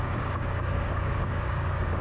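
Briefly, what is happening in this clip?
Stock exhaust of a 2021 Subaru WRX STI, its turbocharged 2.5-litre flat-four boxer engine rumbling as the car pulls away.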